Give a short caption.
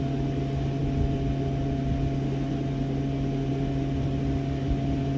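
Steady mechanical hum with a few fixed pitches, from running machinery.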